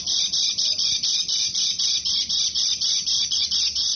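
Kecial kuning white-eye giving its ngeker call: a fast, unbroken run of harsh, scratchy high notes at about six a second.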